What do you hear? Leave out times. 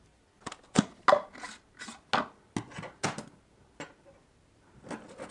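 Thin steel planer blades clinking and clattering against each other, their plastic case and a wooden workbench as they are handled and laid down.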